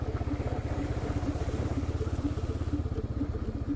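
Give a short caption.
Kawasaki KLR 650's single-cylinder four-stroke engine running steadily under way, riding through puddles on a wet, rocky trail, with water spraying up from the tyres.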